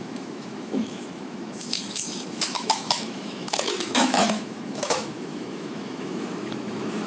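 Cardboard and clear packing tape being handled: a run of short, sharp rustling bursts, several in quick succession, over about four seconds.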